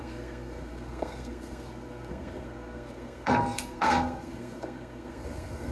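A wooden spoon knocks twice against the side of an enameled pot of thick sauce a little past halfway, the second knock sharper with a brief ring. Under it is a faint steady background.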